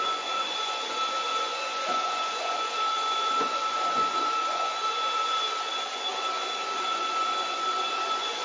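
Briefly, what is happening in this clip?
Two cordless stick vacuum cleaners, a Dibea F20 Max and a Prosenic P8 Max, running together while their floor heads are pushed back and forth over carpet: a steady high whine over a rush of air.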